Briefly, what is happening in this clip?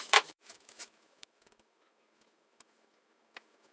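Power tools running in three short bursts.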